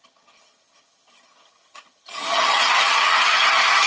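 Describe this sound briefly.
Hole saw on a corded drill cutting through a plastic bucket and its foam liner.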